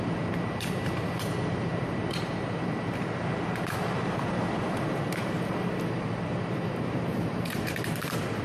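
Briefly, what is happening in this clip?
Aerosol spray paint can hissing in several short bursts.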